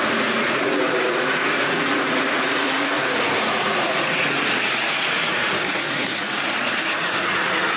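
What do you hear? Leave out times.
Triang model trains running on steel track: a steady whir and rattle of small electric motors and wheels, with a faint motor whine at times.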